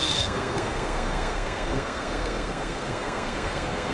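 Ocean surf washing over lava rocks: a steady rush of breaking waves. A brief high-pitched hiss with a thin whistle-like tone comes in right at the start.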